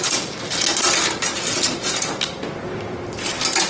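Pip berry garland being fluffed by hand: its stiff stems and little berries rustle and crackle in a run of small clicks that thins out after about two seconds, with a few more near the end.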